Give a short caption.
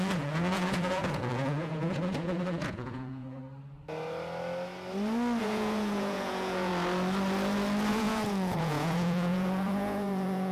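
Rally cars at full throttle on gravel stages, engines climbing in pitch and dropping back at each gear change, over several passes that cut off abruptly from one to the next.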